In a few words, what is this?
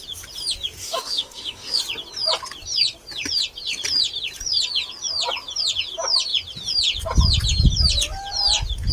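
chicken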